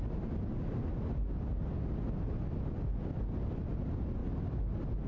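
Deep white noise for sleep: a loud, steady rushing hiss weighted toward the low end, like a dull rumble, with small swells in level.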